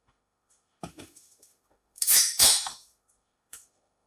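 Close-miked eating sounds of lamb birria: a few small crackles about a second in, then two loud, noisy mouth sounds in quick succession, and a short click near the end.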